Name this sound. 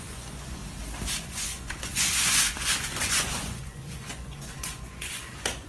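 footsteps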